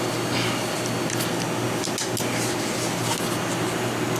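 A few light metallic clicks, the sharpest about two seconds in, as the Colt King Cobra revolver's cylinder latch is pulled back and the cylinder swung out, over a steady low hum.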